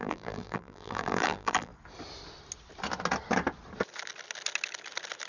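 Ratchet spanner clicking in short strokes as a tail light's securing nuts are done up. A few separate clicks and knocks come first, the loudest about one and a half seconds in, then a fast run of fine clicks over the last second and a half.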